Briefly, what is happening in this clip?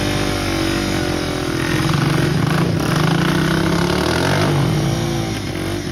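ATV engines revving up and down under load as the quads spin their tyres through deep mud and water.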